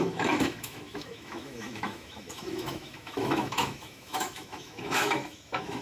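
Scattered metal clanks and rattles from a power tiller's handlebars and frame being moved by hand, about one knock a second, with no engine running.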